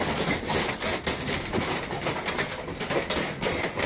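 Charolais bull calves' hooves clattering and knocking on a slatted loading ramp as they are driven into a livestock truck, with bumps against the metal pen rails. It comes as a dense, irregular run of knocks.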